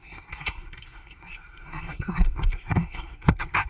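Irregular knocks and clatters inside the cabin of a small plane that has just ditched in the sea, as passengers scramble to get out. Water splashes against the fuselage and voices are mixed in. The knocking grows busier and louder from about halfway.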